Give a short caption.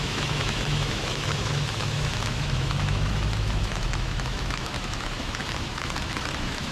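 Steady rain falling, with many small drop ticks over an even hiss.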